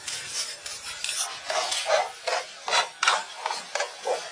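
Repeated short rasping scrapes on wood, about two to three strokes a second at an uneven pace, like a blade shaving a wooden stick.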